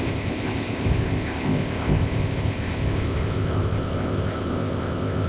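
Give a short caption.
A heavy engine running steadily with a low rumble.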